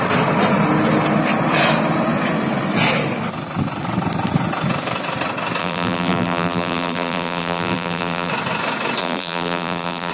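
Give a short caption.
Diesel engine of a tarp-covered Tata light truck running steadily as the truck pulls away and drives off.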